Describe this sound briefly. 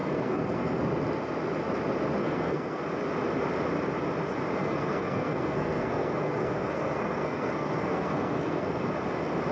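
Steady, loud cabin noise inside an Airbus A320-232 in flight through cloud: its IAE V2500 turbofan engines and the rush of air past the fuselage. The noise is an even rushing sound with a faint hum underneath.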